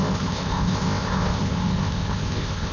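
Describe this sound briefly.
Engine of a VAZ-2101 Zhiguli, billed as a powerful swap, running loudly through its exhaust, with its revs rising and falling several times.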